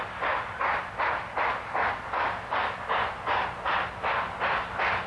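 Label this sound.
steam locomotive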